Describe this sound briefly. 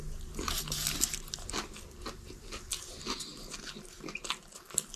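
A person eating close by: chewing and crunching food, with many small mouth clicks.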